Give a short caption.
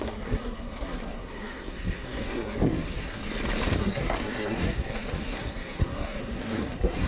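Mountain bike rolling over a dirt forest trail: tyre noise and rumble with frequent knocks and rattles from the bike over bumps, under wind noise on the microphone.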